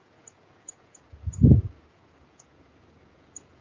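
Computer mouse clicking a handful of times, spread out, as nodes are selected and connected in the compositing software. A loud, low, muffled thump comes about one and a half seconds in.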